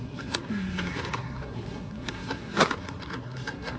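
Cardboard candy boxes being rummaged on a store shelf with metal wire rails: shuffling with a few sharp clacks, the loudest nearly three seconds in. A steady low hum runs underneath.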